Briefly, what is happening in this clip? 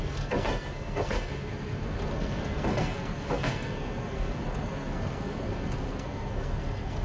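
Passenger coaches rolling slowly past with a steady rumble.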